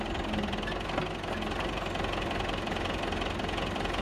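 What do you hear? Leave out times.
Engine of a 1975 Case 580B Construction King backhoe running steadily while the rear backhoe boom and bucket are worked.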